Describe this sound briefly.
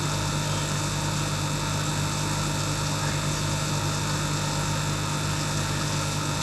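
Aquarium air pump humming steadily under an even hiss.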